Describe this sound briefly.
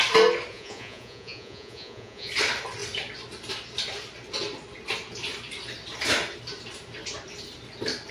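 Washing up at a kitchen sink: tap water running in spells, with dishes and pans clattering and knocking against the sink throughout.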